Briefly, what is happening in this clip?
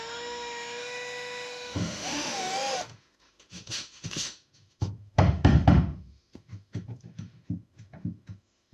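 Compact trim router running with a steady high whine while it cuts a hinge recess in a timber door frame, its pitch sagging slightly as it cuts.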